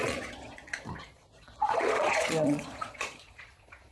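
Water splashing and sloshing in a bathtub as a person washes, in irregular bursts: a splash at the start, a small one about a second in, and a louder, longer splash around the middle.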